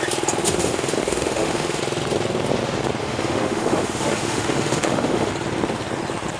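Passenger train coaches rolling away along the track: a steady rumble and clatter of wheels on rail with a few sharp clicks, getting a little quieter near the end.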